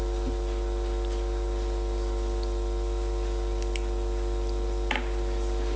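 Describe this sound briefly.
Loud, steady electrical mains hum with a buzz of evenly spaced overtones, carried through the chamber's microphone and sound system.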